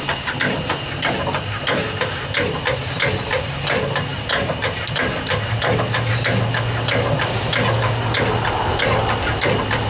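Bronze hand feed pump being worked to pump water into a steam boiler, clicking in an even rhythm of about three clicks a second. A low steady hum comes in about halfway through.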